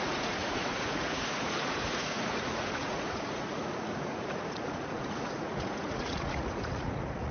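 Breaking surf and shallow foamy water washing in, with wind buffeting the microphone; a steady rush of noise that eases slightly in the second half.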